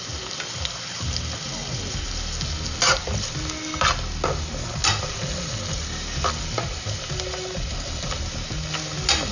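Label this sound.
frying food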